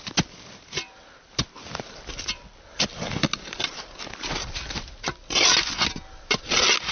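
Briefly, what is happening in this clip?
Steel spade digging into snow-covered, frozen soil: irregular chops and scrapes as the blade is driven in and earth is levered out.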